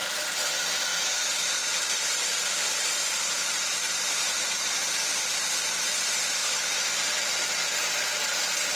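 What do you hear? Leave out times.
Motor-driven wood lathe running steadily while a hand-held chisel cuts a spinning wooden spindle: a continuous hiss of the tool shaving wood over the lathe's running hum.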